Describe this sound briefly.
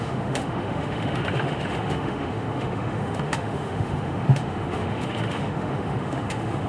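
Sewing machine running steadily, stitching around cut-work embroidery on a blouse, with scattered sharp clicks.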